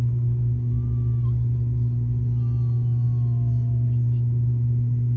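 Cabin drone of an ATR 72 turboprop at takeoff power, heard from a seat beside the propeller. It is a steady, loud, low propeller hum with a rumble underneath.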